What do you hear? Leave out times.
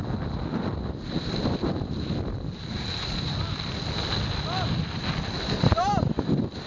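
Wind buffeting a helmet-mounted camera's microphone as a downhill mountain bike descends a snow course at around 40 km/h, with the bike and tyres rumbling over the snow underneath.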